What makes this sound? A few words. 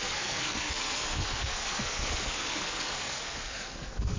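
stream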